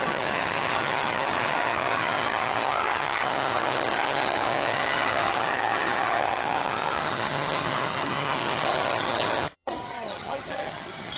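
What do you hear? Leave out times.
Live basketball game sound: a ball dribbling on a hardwood court under a loud, steady background of crowd and player voices echoing in a gym.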